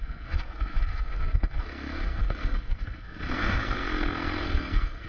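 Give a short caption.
Dirt bike engine revving up and down as the bike is ridden over rough woodland trail, with repeated clattering knocks from the bike bouncing over the ground and brush scraping past the bike and rider.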